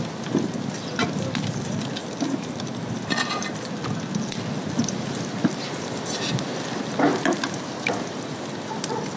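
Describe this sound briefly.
Peeled eggplant pieces frying in oil in a pan over a wood fire: a steady sizzle broken by scattered sharp pops and crackles.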